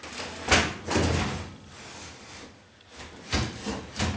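Built-in oven being pulled out of its kitchen cabinet niche, its casing sliding and knocking against the cabinet. There is a longer scrape about half a second in, then several short knocks and scrapes in the second half.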